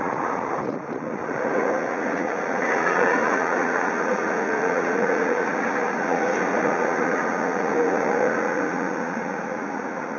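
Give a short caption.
Tatra T3 tram passing close on street track, its wheels running loudly over the rails.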